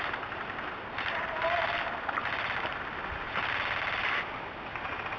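Airsoft rifles firing full-auto bursts, a fast rattling chatter of shots. There are about four bursts; the longest runs nearly a second, starting about three seconds in.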